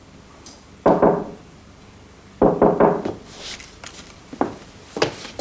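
Knocking: one sharp knock about half a second in, then three quick knocks near the middle, followed by a run of lighter clicks and taps.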